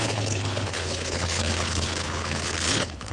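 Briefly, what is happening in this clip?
Monster truck engine revving hard.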